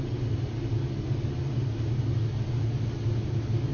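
Steady low hum of background room noise, with a faint click about two seconds in.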